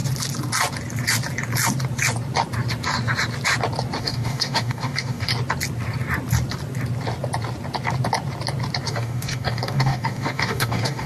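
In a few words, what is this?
chewing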